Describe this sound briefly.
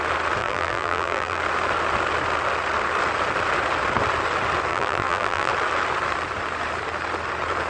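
Car driving at steady speed: continuous road and engine noise.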